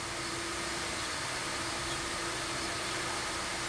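Steady room noise in a large prayer hall: an even hiss with a faint steady hum underneath.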